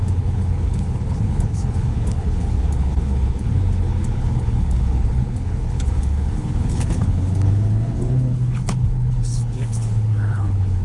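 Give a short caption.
2020 Mercedes-AMG CLA 45's turbocharged 2.0-litre inline-four running with a steady low drone.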